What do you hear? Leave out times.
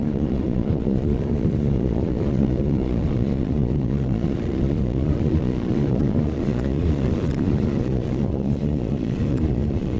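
Steam-hauled passenger train of the 231 G 558 rolling along, heard from an open carriage window as a steady rumble of wheels on rail mixed with wind.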